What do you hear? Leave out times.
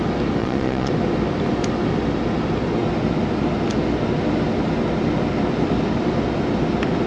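Peterbilt 579 semi truck's diesel engine idling steadily, heard from inside the cab, with the set-RPM high idle switched on to warm the engine up.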